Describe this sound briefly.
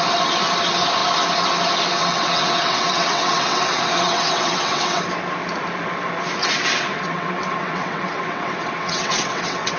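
Large engine lathe facing a wide metal disc: the tool cutting steadily with a ringing whine over the machine's hum.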